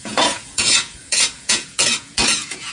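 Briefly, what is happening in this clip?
Potato slices frying in hot oil in a large metal wok, with a light sizzle under sharp clinks and scrapes of a metal spatula against the pan.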